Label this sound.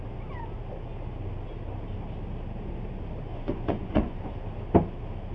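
cat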